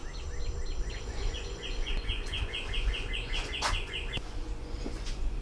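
A songbird singing a long series of rapid, evenly repeated down-slurred notes, about five a second, which stops shortly before the end. A steady low rumble runs underneath, and there is one sharp click about three and a half seconds in.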